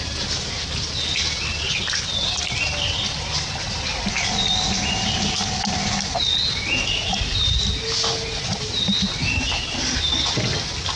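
High chirping calls, repeated many times over a low rumble, with one sharp click about five and a half seconds in.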